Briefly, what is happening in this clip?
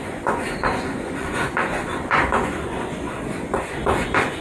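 Chalk writing on a chalkboard.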